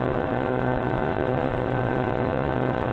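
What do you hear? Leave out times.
Electric motor and pusher propeller of an Opterra flying wing running at steady throttle in flight. It makes a steady hum of several held tones over a rushing noise.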